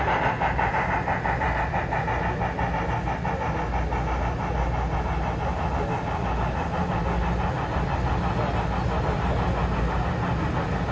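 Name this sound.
model train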